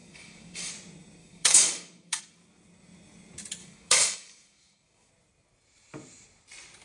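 Two target air rifle shots, about two and a half seconds apart, each a sharp crack with a short ring, at a running-target range. A low steady hum underneath stops just after the second shot, and lighter clicks and knocks follow.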